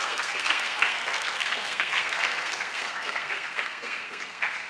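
Audience applauding, many hands clapping together, slowly dying down toward the end.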